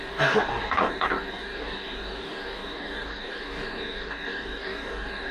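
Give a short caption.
Wood lathe running steadily with a cherry blank spinning.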